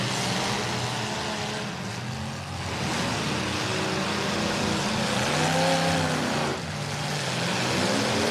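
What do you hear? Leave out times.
Demolition derby cars' engines idling low and steady while the cars are stopped, with faint voices over them.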